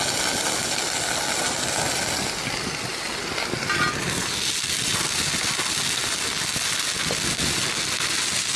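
Wood fire crackling low, then a cheeseburger patty sizzling on a hot stone slab over the fire. The sizzle turns louder and hissier about halfway through, with one sharp pop near the end.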